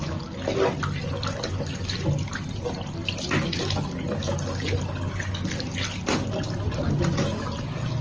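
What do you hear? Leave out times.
Water running from a bathroom tap into a sink, with splashing as a face is washed with cupped hands. A few sharper splashes stand out.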